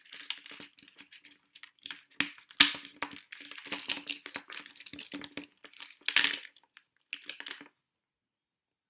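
Small plastic parts clicked and pressed together by hand: Lego pins pushed into the holes of a plastic servo jacket and a Lego beam fitted on, a quick run of clicks and rustles with the sharpest click about two and a half seconds in. The sounds stop about seven and a half seconds in.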